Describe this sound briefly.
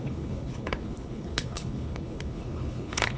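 Scattered light clicks and taps, some in small quick clusters, from hands handling a plastic critter-keeper tank and the camera held up close, over a low steady background.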